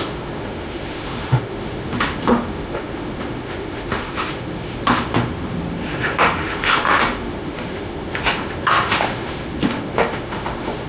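Stylus tapping and sliding on an iPad's glass screen during line-work drawing: irregular sharp taps and short scratchy strokes, a few louder ones a little past the middle.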